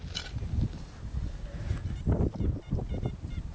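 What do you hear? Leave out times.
A metal spade being driven into hard, grassy ground to cut out a plug, giving a run of short crunches, scrapes and knocks, over the rumble of wind on the microphone.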